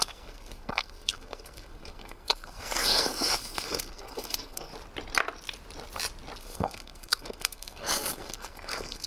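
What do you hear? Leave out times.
Close-miked biting and chewing of spicy chili-coated skewered food: crunchy bites and many small wet mouth clicks, with a few louder, longer bites spread through.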